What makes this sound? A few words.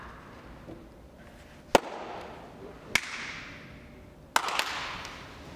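hand clapping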